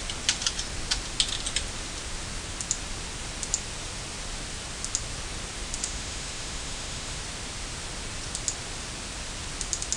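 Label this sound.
computer keyboard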